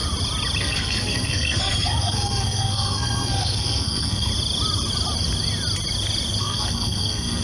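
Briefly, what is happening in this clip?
Dawn chorus: scattered whistled bird calls.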